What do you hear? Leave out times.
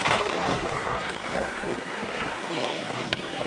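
Skis sliding and scraping over packed snow while skiing downhill, a steady rushing hiss.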